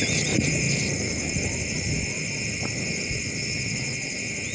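Crickets chirping steadily, with one short click about half a second in.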